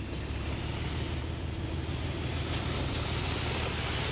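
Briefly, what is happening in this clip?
Class 37 diesel locomotive's English Electric V12 engine working hard under power, its thrash rumbling low.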